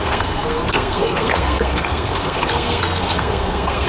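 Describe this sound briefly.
A wooden whirligig running: its mechanism clicks and taps irregularly over a low rumble that comes and goes.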